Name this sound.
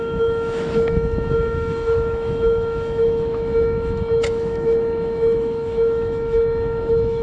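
engine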